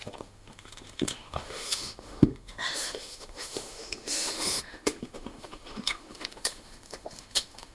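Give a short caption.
People chewing and biting into crispy fried chicken, with irregular sharp crunches of the fried skin.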